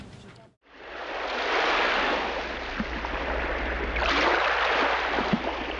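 Sea water washing, swelling twice, over a steady low rumble; it begins right after a brief gap of silence about half a second in.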